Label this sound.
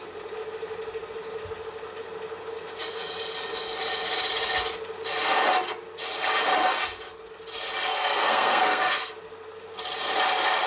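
wood lathe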